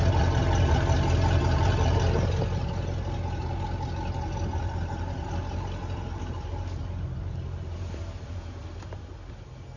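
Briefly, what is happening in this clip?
MerCruiser 350 MAG V8 running out of the water on a flushing muzzle, drawing antifreeze through the cooling system for winter storage.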